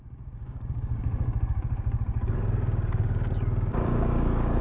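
Motorcycle engine running and pulling away, growing louder over the first two seconds. Its note changes about two and a half seconds in and again at four seconds.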